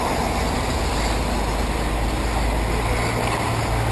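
Steady wind rumble on the microphone over the faint running of 1/10-scale RC buggies on the dirt track.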